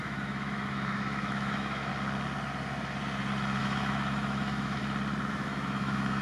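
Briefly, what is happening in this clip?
Massey Ferguson tractor's diesel engine running at a steady speed while pulling a working round baler through a hayfield, a constant low hum that grows slowly louder as the tractor comes closer.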